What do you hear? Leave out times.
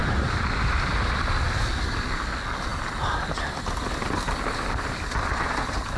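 Mountain bike descending a dirt singletrack: wind buffeting the camera microphone over the steady hiss of knobby tyres rolling on damp, tacky dirt, with small clicks and rattles from the bike.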